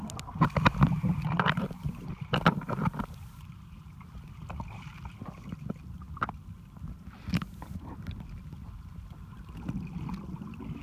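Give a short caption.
Muffled underwater sound in a swimming pool, picked up by a submerged camera: a low rumble with scattered clicks and knocks from movement in the water.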